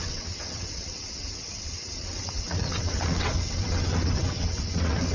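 Masking tape pulled off the roll and pressed along the edge of a window pane, making a few short rasps, over a steady chirring of insects.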